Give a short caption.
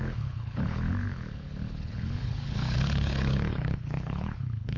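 Enduro motorcycles passing one after another, about four of them. Each engine grows louder as it nears and fades as it goes, over a steady background of engines further off.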